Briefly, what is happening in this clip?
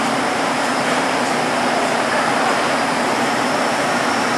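Passenger train standing at a station platform with its machinery running: a steady hiss with a faint high whine.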